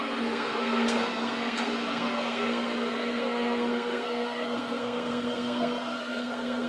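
Seibu 2000 series electric train running at a steady speed: a constant motor hum over wheel-on-rail running noise, with a few brief clicks.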